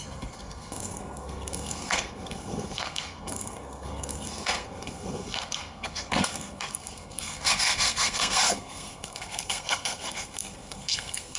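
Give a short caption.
Kitchen prep on a wooden cutting board: rubbing and knife strokes slicing through raw chicken breast, with scattered knocks and taps.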